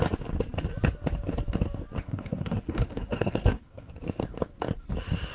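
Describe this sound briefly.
Irregular rustling, taps and thumps of nylon sleeping bags and an inflatable air mattress being handled and pressed.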